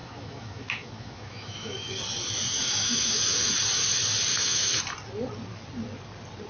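Vape firing on a long draw through an Aspire Triton 2 sub-ohm tank on an iStick 100 W mod: a sharp click about half a second in, then a high sizzling hiss that builds, holds steady for about three seconds and cuts off suddenly.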